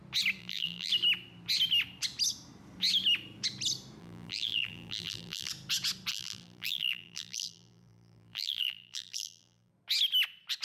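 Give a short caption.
Long-tailed shrike singing loudly.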